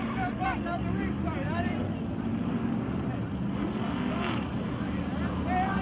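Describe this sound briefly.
Modified race car engines idling under scattered voices of people talking and calling out.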